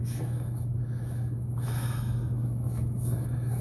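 A sewer inspection camera's push cable being pulled back out of the line, a rustling, scraping noise over a steady low electrical hum.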